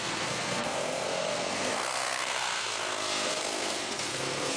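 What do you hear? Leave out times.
Several enduro dirt bike engines running and revving up and down in pitch as the bikes climb a rough forest trail.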